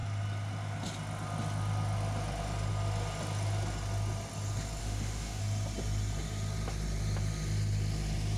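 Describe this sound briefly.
Diesel railbus passing close by as it pulls away, its engine running with a steady low hum that grows louder as it comes alongside.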